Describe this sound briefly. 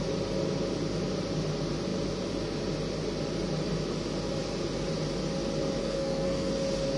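Oral dissolving film strip machine running.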